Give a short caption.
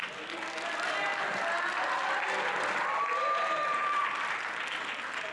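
Audience applauding, with a few voices calling out.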